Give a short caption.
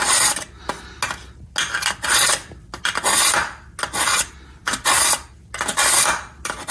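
Kitchen knife blade drawn repeatedly through the coarse carbide slot of a KitchenIQ Edge Grip 2-stage sharpener.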